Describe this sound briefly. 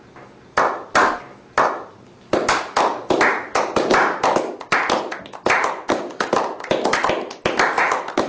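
A slow clap.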